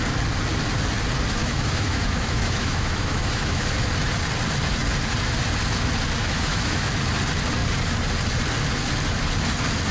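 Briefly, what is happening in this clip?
Heavy rain hitting a Kenworth T350 truck's cab and windscreen, heard from inside the cab, over the steady running of its Cummins ISC diesel engine.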